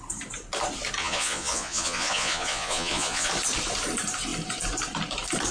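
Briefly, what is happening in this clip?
Typing on a computer keyboard.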